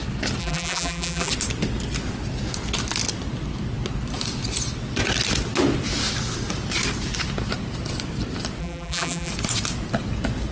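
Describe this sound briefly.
Chrome trading cards being slid into soft plastic penny sleeves and rigid plastic toploaders: faint, irregular rustling with sharp little plastic clicks and scrapes.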